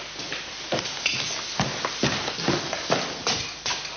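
Footsteps hurrying across the flat, about two steps a second.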